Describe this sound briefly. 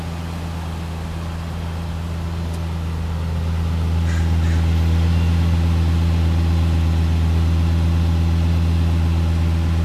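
Lexus LFA Nurburgring Edition's 4.8-litre V10 idling at the exhaust tips: a steady low hum that holds its pitch.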